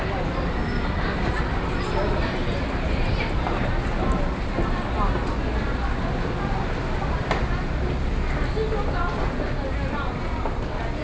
Zhongxiao Fuxing Station, Taipei - soundwalk
From the station on the ground floor, Then through the department store, Into the station's underground floors, Sony PCM D50 + Soundman OKM II
Daan District, Taipei City, Taiwan, 30 September 2013